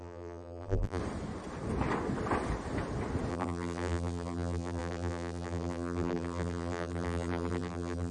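Water rushing and hissing along the hull of an IMOCA 60 racing yacht moving fast under sail, with a steady rumble from the boat and wind buffeting the onboard camera's microphone. About half a second in there is a sharp click and the sound jumps louder, with brief hisses of spray in the seconds after.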